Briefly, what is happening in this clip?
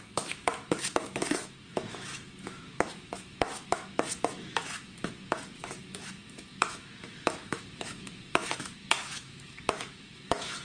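A metal utensil stirring salted fish roe in a stainless steel bowl, with rapid, irregular clicks and scrapes of metal on the bowl. The roe is being mixed with salt for a dry cure.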